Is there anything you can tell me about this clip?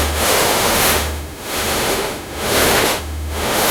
walking slipper fabric rhythm
hiking with slippery fabric coat
clothing, fabric, polyester, rhythmic, slippery